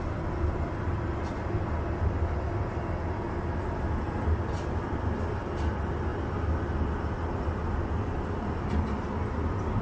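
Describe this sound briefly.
Steady cabin noise of an Airbus A320 in cruise heard inside the lavatory: a constant low rumble of engines and airflow with a faint high whine, and a few light clicks.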